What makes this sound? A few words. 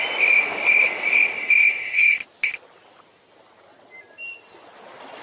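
ocean waves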